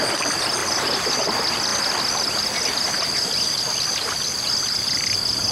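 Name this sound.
water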